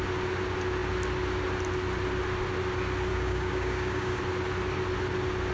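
Steady mechanical hum and hiss with a constant low tone, and two or three faint clicks of a slotted steel ladle against an aluminium kadai as greens are stirred.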